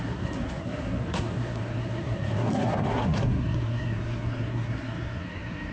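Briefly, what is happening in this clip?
Street ambience with a steady low hum of traffic.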